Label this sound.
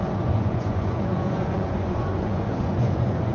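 snooker cue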